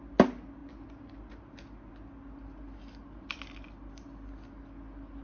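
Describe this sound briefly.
Unboxing handling noise: a few sharp taps and clicks as the plastic MagSafe Duo charger and its packaging are handled and set on a tabletop.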